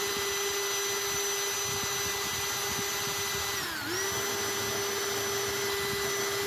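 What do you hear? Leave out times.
Electric drill running at speed, spinning an old soldering iron tip against a 100-grit sanding block, a steady motor whine over a rasping hiss.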